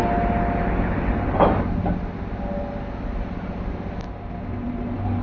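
Crane machinery running with a steady low hum as a clamshell grab bucket works in a ship's hold of bulk soybeans. Sharp metal clanks come near the start and about one and a half seconds in, and lighter rattles follow near the end.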